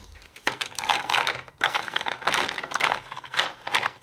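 Lipstick tubes and lip-gloss cases clicking and clattering against each other and the plastic bin as a hand rummages through the full box, in quick irregular rattles.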